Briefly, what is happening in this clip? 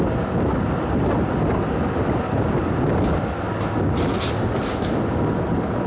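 Steady loud rumble of a car ferry underway, heard on its car deck.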